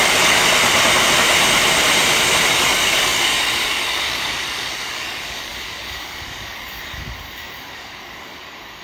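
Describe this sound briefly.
Diesel-hauled freight train passing through a station.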